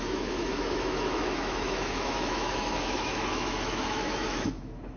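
Air being blown through a hose into an immersion suit to inflate it for an air pressure test: a steady rushing hiss that cuts off suddenly near the end as the fill stops with the suit full.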